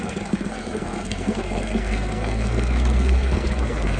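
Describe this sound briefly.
Garden pond water feature: two bubbling fountain jets and a stream from a filter outlet pipe splashing into the pond, a steady trickling and splashing.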